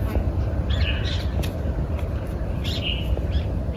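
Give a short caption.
Birds calling.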